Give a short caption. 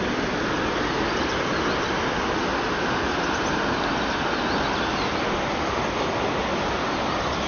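Steady, even rushing of a mountain river in the valley.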